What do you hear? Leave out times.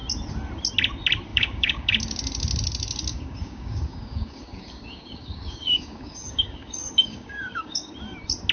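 Songbirds chirping.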